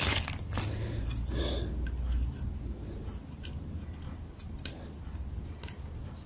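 A clear plastic parts bag crinkling briefly at the start, then faint scattered clicks and rubs of fingers handling a plastic oil pickup tube and its O-ring seal.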